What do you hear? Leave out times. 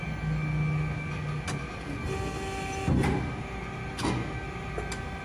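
RAS 74.30 CNC sheet-metal folder running a folding cycle: a steady machine hum broken by a few sharp clunks.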